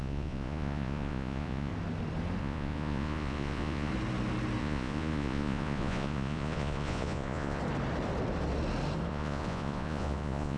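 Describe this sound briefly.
Kolb Firefly ultralight's engine and propeller running, heard with heavy wind rush over the plane. The engine pitch rises and falls several times.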